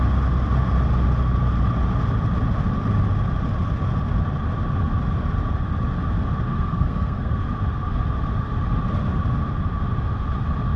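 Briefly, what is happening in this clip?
Cessna 152's four-cylinder Lycoming engine and propeller running steadily, heard from inside the cabin, with a steady high whine above the low drone.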